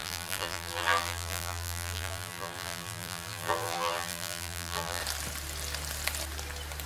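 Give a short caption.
Sliced sausage frying in oil in a nonstick pan.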